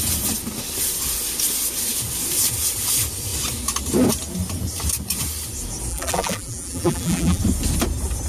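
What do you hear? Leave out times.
Car driving slowly on a wet road, heard from inside the cabin: a steady low rumble of engine and tyres with a light hiss, broken by scattered short clicks and knocks.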